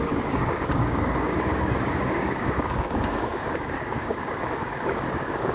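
Steady low rumble of tyre and engine noise from a car driving slowly along a town street, heard from the moving car.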